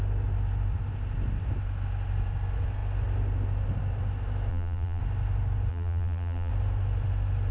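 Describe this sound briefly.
Diesel engine of an Ingersoll Rand Titan 3870 wheeled asphalt paver running steadily with a strong low hum as the paver drives slowly.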